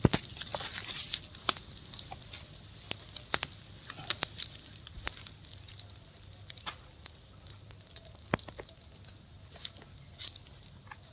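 Open wood fire of dry twigs and sticks crackling, with irregular sharp pops and snaps.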